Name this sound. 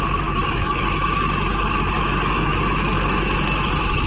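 tractor engine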